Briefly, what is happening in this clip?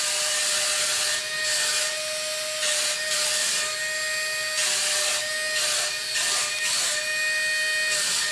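SZJJX wall-climbing RC car's suction fan running with a steady high whine and hiss, holding it to the wall, while its small drive motors buzz in repeated short spurts as it is steered about.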